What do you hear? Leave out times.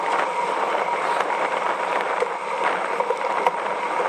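Steady rushing noise of a road bicycle ridden at speed: wind over the bike-mounted microphone and tyres running on asphalt, with a steady thin whine underneath.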